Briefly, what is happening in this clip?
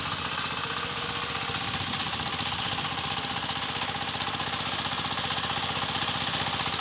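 ACI R40 two-wheel power tiller's engine running steadily under load as its blades churn a flooded, muddy paddy field.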